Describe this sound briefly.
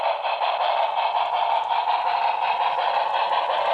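Model Santa Fe 4-6-4 steam locomotive and its freight cars running past on layout track: a steady whirring clatter of motor, gearing and small wheels rolling on the rails.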